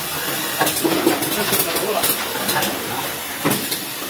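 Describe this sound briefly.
Automatic tray former, a box-folding machine, running as it folds cardboard fruit boxes.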